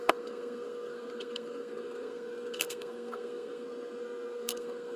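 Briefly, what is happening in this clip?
Small handling noises of a model locomotive's metal wheelset being cleaned with a cotton swab.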